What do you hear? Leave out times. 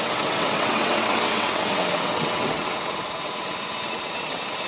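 Sawmill running: its engine and saw going steadily.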